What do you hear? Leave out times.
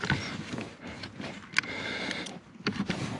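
Irregular clicks, knocks and scraping of hands working plastic trim and an electrical connector under a car's dashboard, mixed with rustling from the camera being handled.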